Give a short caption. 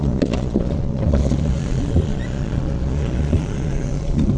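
Steady low rumble and hum of a bow-mounted electric trolling motor turning the boat.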